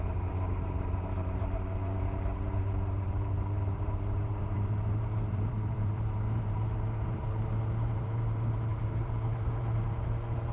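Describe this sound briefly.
Kawasaki ZZR1400's inline-four engine running at steady road speed, its note drifting slowly up and down with the throttle, under a constant rush of wind noise.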